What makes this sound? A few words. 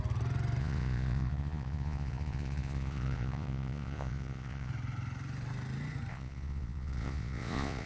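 motorcycle engine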